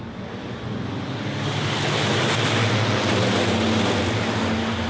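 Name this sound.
racing trucks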